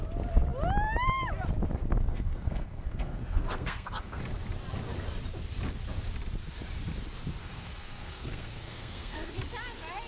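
Big Thunder Mountain Railroad mine-train coaster running on its track: a steady low rumble with wind buffeting the microphone, and a few sharp clacks about four seconds in. A rider's whoop rises and falls about a second in.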